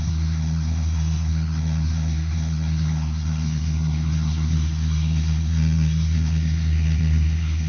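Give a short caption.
Steady low engine hum.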